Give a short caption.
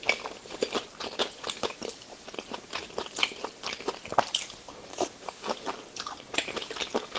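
Close-miked eating sounds: steady wet chewing of bolognese pasta with many small mouth clicks.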